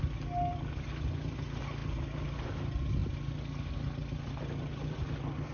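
Land Rover Series 3's 2.25-litre petrol engine running steadily off-road, with a few light knocks and a short squeak near the start.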